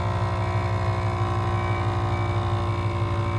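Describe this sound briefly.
Mitsubishi Canter fire truck's engine running with its power-take-off fire pump engaged: a whine that dips in pitch as it comes in, runs steady.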